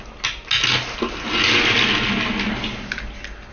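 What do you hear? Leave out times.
Scattered sharp clicks and light scraping of small die-cast Hot Wheels toy trucks being handled and set down on a tabletop.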